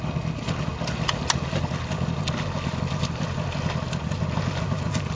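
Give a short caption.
A boat's motor runs at a steady low speed, making a continuous, even low drone.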